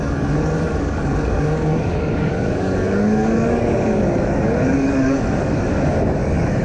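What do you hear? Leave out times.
Snowmobile engine running at speed, its pitch rising and falling as the throttle is opened and eased off several times, with a steady rumble of the sled underneath.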